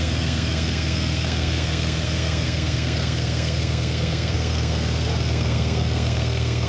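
Light plane's piston engine and propeller droning steadily at a constant pitch, heard from inside the cabin in cruise.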